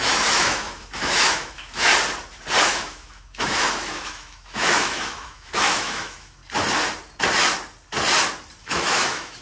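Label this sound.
scraping strokes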